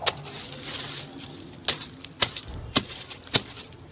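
A metal digging blade chopping into stony soil to dig out a taro corm: six short, sharp strikes, one just after the start and then five at a steady pace of about two a second from about two seconds in.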